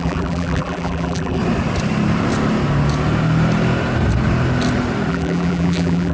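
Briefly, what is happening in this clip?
Street traffic: a passing motor vehicle's engine runs steadily under a background hum of the road.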